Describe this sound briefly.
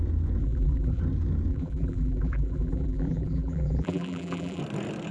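Steady low rumble of wind buffeting the microphone and engine noise on deck of a boat under way.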